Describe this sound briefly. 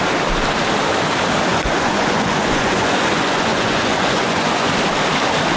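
Rain-swollen forest creek rushing steadily over small falls and cascades.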